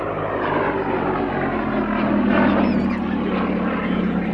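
Gloster Gladiator biplane's Bristol Mercury nine-cylinder radial engine running in a flypast. It grows louder to a peak a little past halfway, then eases off as the aircraft passes.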